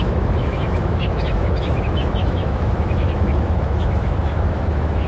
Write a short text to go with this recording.
Birds singing, Traffic Sound, Rode NT4+Zoom H4n